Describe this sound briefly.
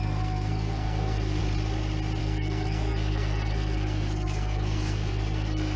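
Kubota M7040 tractor's diesel engine running steadily at a constant pitch under load while pulling a three-furrow plough through the soil.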